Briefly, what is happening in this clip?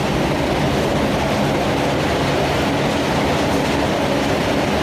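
Calcium carbonate ball mill plant running: a loud, steady industrial din from the ball mill, its classifiers and their electric motors and belt drives.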